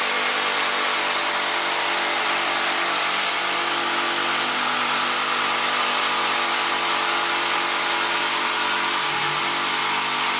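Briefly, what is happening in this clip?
Jigsaw running without a break as it cuts a curve through a thin template board, a steady mechanical noise with a high, even motor whine.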